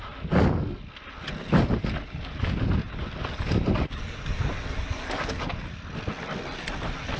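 Mountain bike ridden along a dirt and rock trail: wind buffeting the microphone over the rolling of the tyres, with the bike knocking and clattering over bumps several times.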